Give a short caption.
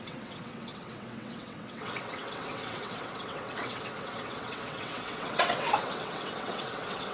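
Kitchen work sounds.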